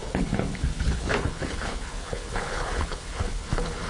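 Handling noise of hands moving a plastic model rocket nose cone and body tube and a paper towel: a scattering of soft clicks and small taps, with a brief rustle about two-thirds of the way through.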